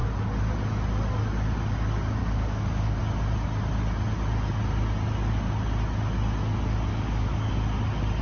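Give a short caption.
A tour boat's engine running steadily, heard as a loud low rumble under an even rush of noise, with irregular low buffeting.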